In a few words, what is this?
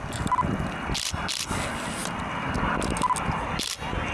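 jet aircraft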